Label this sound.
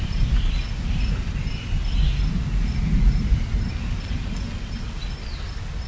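cricket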